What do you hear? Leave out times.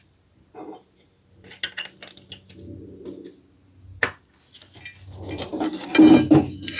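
Handling noise from a monitor circuit board and its wiring harness being fitted into a CRT monitor chassis: scattered light clicks and taps of connectors and wires.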